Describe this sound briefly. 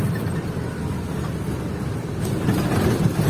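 Truck engine running steadily as the truck drives along, heard from inside the cab.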